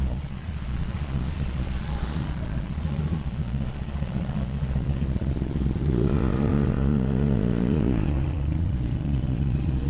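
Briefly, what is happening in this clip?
Vehicle engine running under load.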